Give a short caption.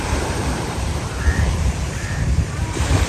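Wind buffeting the microphone in an uneven low rumble, over the wash of small waves lapping at the waterfront.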